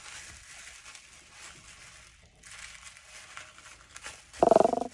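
Sewing pattern tissue paper rustling and crinkling as it is folded, pressed flat and tucked into a packet. About four and a half seconds in, a brief loud pitched sound stands out above the paper.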